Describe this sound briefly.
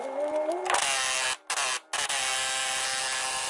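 Impact wrench (buzz gun) hammering on a rusty, seized front leaf-spring hanger bolt, working to crack it off.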